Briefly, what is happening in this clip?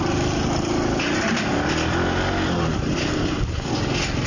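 Small motorbike engine running at low speed while the bike rolls onto the steel-grating deck of a suspension footbridge. A few short clatters sound over the engine.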